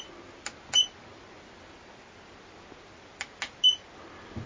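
Tacklife handheld laser distance measurer beeping as its buttons are pressed to take a measurement: two quick beeps at the start, one about half a second in and one near the end, with faint button clicks between.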